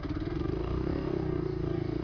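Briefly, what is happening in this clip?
Hero Xpulse 200's single-cylinder four-stroke engine running as the bike is ridden off-road, its revs rising and falling with the throttle.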